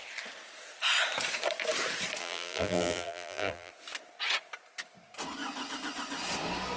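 A thump about a second in and a few knocks and clicks as someone gets into a car. Near the end the car's starter cranks in a fast flutter for about a second before the engine catches and settles into a steady idle, a cold-weather start in snow.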